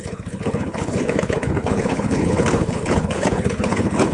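Motorcycle engine running steadily as the bike rides over a rough stone track, with scattered knocks and jolts from the bumps.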